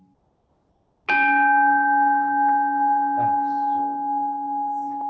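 Buddhist bowl bell struck once, about one and a half seconds in, ringing on in a steady tone of several pitches that slowly fades. The strike marks a prostration at the altar.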